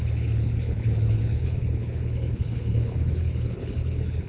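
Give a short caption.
Wind buffeting the microphone.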